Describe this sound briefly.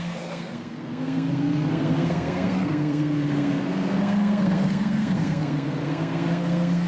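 Ferrari race cars' engines at racing speed, one car after another passing through the corner. Their pitch climbs and drops in steps as the drivers shift gears, loud and continuous.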